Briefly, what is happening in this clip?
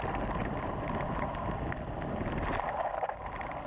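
Steady wind buffeting on a moving camera's microphone, mixed with tyres rumbling and rattling over a gravel track during a fast descent.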